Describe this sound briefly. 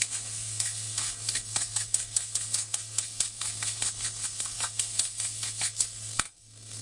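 A metal spatula scraping and tapping rapidly against a steel wok as rice is stir-fried, over a steady sizzle and a low hum.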